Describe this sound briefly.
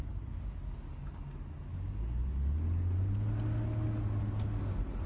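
Car engine and road rumble heard from inside a moving car.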